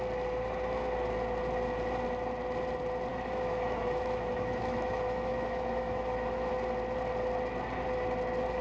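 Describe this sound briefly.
Skid steer engine and hydraulics running steadily at high revs while plowing snow, with a constant whine.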